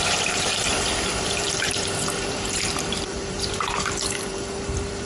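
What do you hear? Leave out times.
Water poured from a plastic bottle into a hot pot of browned minced meat and tomato paste.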